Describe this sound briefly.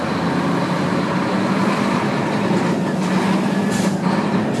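Truck engine and road noise heard from inside the cab while driving, a steady drone with a low hum.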